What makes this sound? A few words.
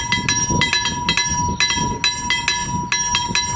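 level crossing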